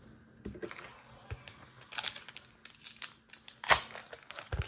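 Foil Pokémon booster-pack wrappers crinkling and rustling as the packs are handled and picked up, in irregular little crackles, with a sharp louder crackle about four seconds in.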